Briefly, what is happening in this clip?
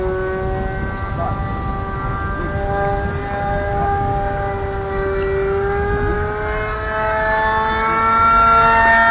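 E-flite Scimitar radio-controlled plane in flight.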